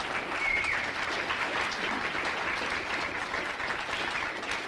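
An audience applauding, a dense steady clatter of many hands clapping, with a short high tone about half a second in.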